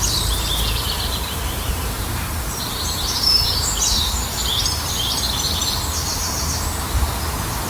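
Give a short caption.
Garden birds chirping and trilling on and off over a steady low rumble of background noise.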